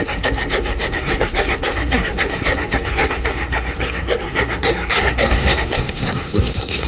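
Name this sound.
dog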